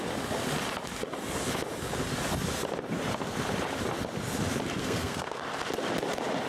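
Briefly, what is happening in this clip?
Consumer fireworks in a crackling finale: batteries fire red comets and fountains spray crackling sparks. The result is an unbroken, dense mass of sharp crackles and pops.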